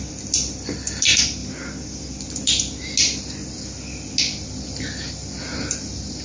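A piece of cinnamon frying in hot oil in an aluminium kadai, the oil crackling with sharp scattered pops that come a few at a time early on and thin out towards the end.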